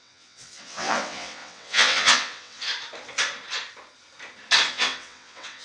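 Handling of sports card boxes and foil card packs: a series of short, irregular rustling, scraping and crinkling sounds, as wrappers and cardboard are handled and torn open.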